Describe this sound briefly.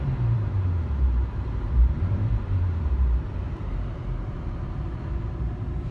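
Citroen Xsara Picasso's 1.8-litre 16-valve four-cylinder petrol engine (EW7J4) running, heard from inside the cabin.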